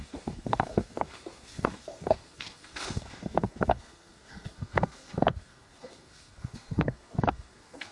Sounds made with a detergent bottle. Some knocking and gurgle sounds.